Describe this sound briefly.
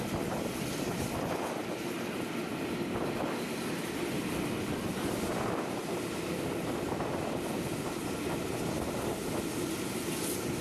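Steam-hauled passenger train heard from a carriage window: a steady rumble of the coaches' wheels on the track.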